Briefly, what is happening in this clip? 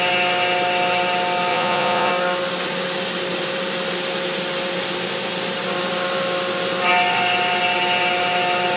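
3018 Pro Max desktop CNC router's spindle motor running steadily while a 2.5 mm two-flute cutter mills a square rod of acrylic.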